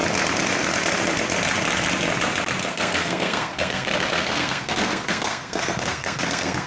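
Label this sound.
firecrackers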